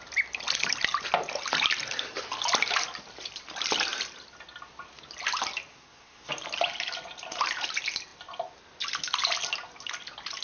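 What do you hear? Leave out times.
A duckling splashing and bathing in water in a stainless-steel kitchen sink, in irregular bursts of splashes and drips with short quieter gaps between them.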